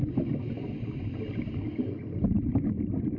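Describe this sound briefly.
Scuba diver breathing through a regulator underwater.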